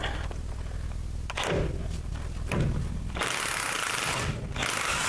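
Impact wrench hammering at the lower mounting nut of a shock absorber to undo it, in two rattling bursts of about a second each in the second half, after a few knocks.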